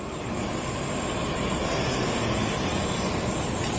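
Steady city traffic noise from vehicles passing on a multi-lane avenue, including a box truck and cars: an even rumbling hum of engines and tyres.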